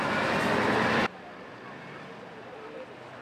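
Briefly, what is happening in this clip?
Mercedes-Benz coach engine running as the bus pulls away, growing steadily louder.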